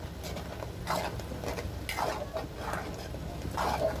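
A metal utensil stirring spaghetti in a pan of bubbling water, with repeated wet swishing strokes roughly one a second over a steady bubbling hiss.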